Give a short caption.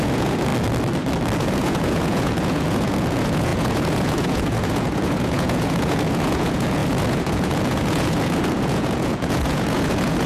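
Fireworks barrage of aerial shells bursting so densely that the explosions run together into one continuous, overloaded rumble.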